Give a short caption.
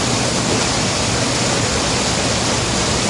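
Waterfall cascading over rock ledges into a pool: a steady, unbroken rush of whitewater.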